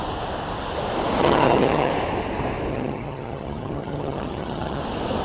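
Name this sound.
ocean waves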